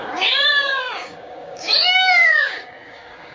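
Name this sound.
kitten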